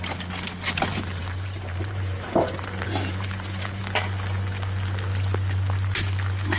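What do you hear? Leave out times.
Scattered clinks and knocks of metal cooking utensils.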